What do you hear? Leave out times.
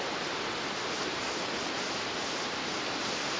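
Steady hissing rush of a waterfall.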